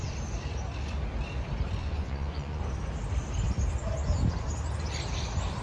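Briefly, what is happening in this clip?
Outdoor park ambience.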